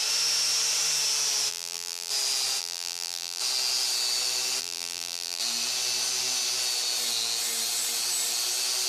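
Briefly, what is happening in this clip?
Corded angle grinder with a twisted-knot wire brush running at full speed against a steel chainsaw guide bar, stripping surface rust: a steady high whine with brushing noise.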